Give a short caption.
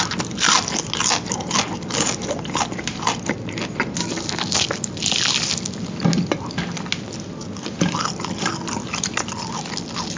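Close-up eating sounds of freshly fried chicken: irregular bites into the battered skin and chewing, with the meat being torn apart by hand. The batter, only just out of the fryer and not yet set, gives a softer, less crisp crunch than cooled fried chicken.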